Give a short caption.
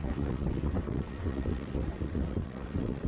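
Wind buffeting the microphone on a small open outboard-powered fishing boat running at speed.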